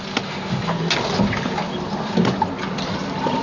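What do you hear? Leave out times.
Irregular light clicks and knocks of a small ring spanner working the cowling bolts on an Evinrude E-Tec 90 outboard, about ten in all, over a faint steady hum.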